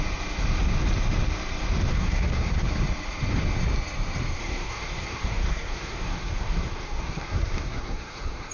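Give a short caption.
Honda Transalp 650's V-twin engine running under way, with wind noise over the microphone.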